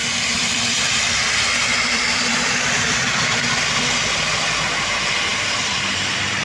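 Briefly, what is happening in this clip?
Low-floor city bus driving past close by.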